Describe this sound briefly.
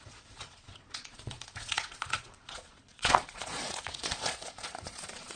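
Clear plastic packaging wrap crinkling and crackling in irregular bursts as it is pulled off a pack of card stock and envelopes.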